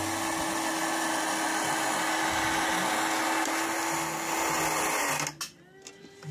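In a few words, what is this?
toy motor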